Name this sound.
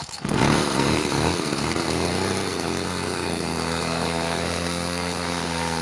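chainsaw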